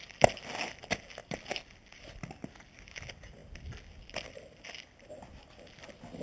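Two dogs, a Boxer and a Groenendael, scuffling and wrestling in play on a gritty concrete yard: scattered knocks and scrapes of paws and bodies. One sharp knock about half a second in is the loudest sound.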